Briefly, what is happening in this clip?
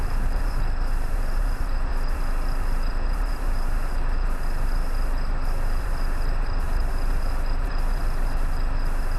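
Summer trackside ambience: insects keep up a steady, high, pulsing trill over a steady low rumble.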